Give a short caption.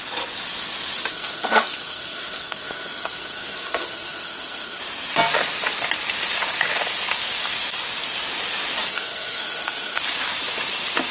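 Falafel deep-frying in a pot of hot oil with a steady sizzle. Scattered sharp clicks and knocks come from a wooden stick turning them in the pot.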